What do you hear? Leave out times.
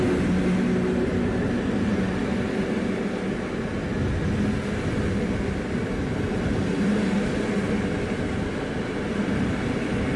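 Passenger train hauled by an EP07 electric locomotive passing at speed: a loud, steady rush and rumble of coach wheels on the rails.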